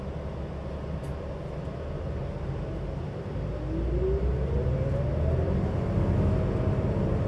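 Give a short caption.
Cabin sound of a New Flyer XD60 diesel articulated bus under way: a low engine rumble.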